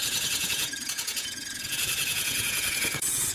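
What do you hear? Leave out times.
Woodturning tool cutting into a wood block spinning on a lathe.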